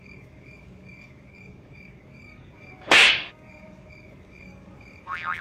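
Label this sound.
chirp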